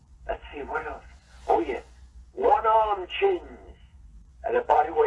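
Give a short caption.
Speech: a man's voice speaking in short phrases with pauses between them.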